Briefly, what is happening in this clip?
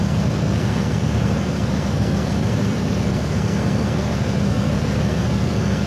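Truck engine idling steadily, with a low even hum.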